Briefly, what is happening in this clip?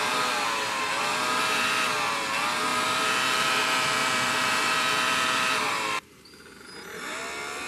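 Cordless handheld electric blower running with a steady motor whine.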